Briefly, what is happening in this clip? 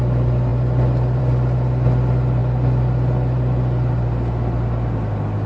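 Car engine and road noise heard from inside the cabin while driving.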